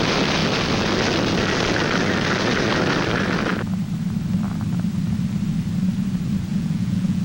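Tornado wind: a loud rushing noise that drops about three and a half seconds in to a steady low rumble.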